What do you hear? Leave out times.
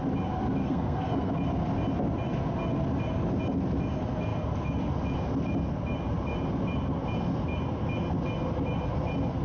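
Tokyo Metro 05N-series (Hitachi A-train) electric train running, heard from inside the car: a steady rumble of wheels on rail.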